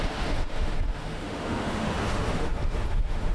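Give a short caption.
Jet engines of a Delta Boeing 757-200 rumbling as it comes in to land, with wind buffeting the microphone.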